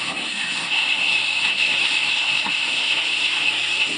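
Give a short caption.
Band saw resawing a wooden plank into slats: a steady high hiss of the blade running through the wood, louder in a few stretches.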